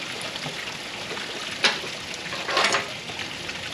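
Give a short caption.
A ferrocerium rod scraped along a wooden feather stick to throw sparks into its curls.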